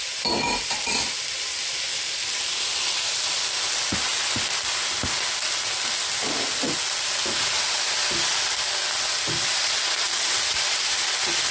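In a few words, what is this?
stir-frying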